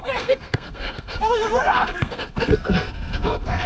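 A man laughing and panting hard while running, with other voices calling around him. Wind rumbles on the body-worn microphone throughout, under many short thuds.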